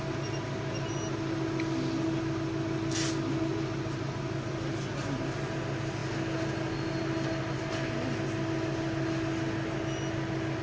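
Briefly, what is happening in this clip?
Inside a 71-619 tram moving at a crawl: a steady electrical hum with a held mid-pitched tone.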